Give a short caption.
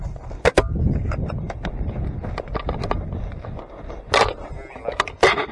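Dry brush and branches rustling and scraping against the camera and gear as a player pushes through shrubs, with footsteps on sandy dirt and scattered sharp snaps and clicks.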